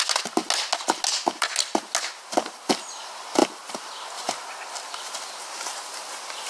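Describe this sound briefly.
Hand claps and body slaps from two people performing a clapping and slapping dance routine.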